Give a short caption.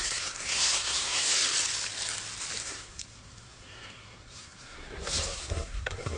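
Footsteps crunching and rustling through dry fallen leaves, irregular throughout.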